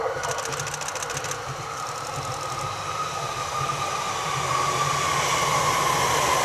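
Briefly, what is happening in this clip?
Rinkai Line 70-000 series electric train coming in and running close past: wheel and rail noise with its inverter motor whine gliding slowly down in pitch. The sound swells to a long loud middle.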